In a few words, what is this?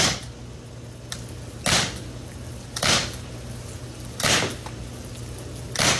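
air gun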